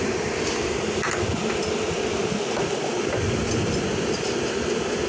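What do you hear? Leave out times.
Steady low rumble of wind buffeting the microphone, with a few faint metallic clicks as a steel V-belt pulley is slid onto the engine's shaft.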